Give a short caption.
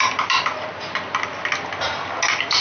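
Spoon stirring thick mayonnaise-and-ketchup sauce in a glass bowl, clinking and scraping against the glass at an irregular pace.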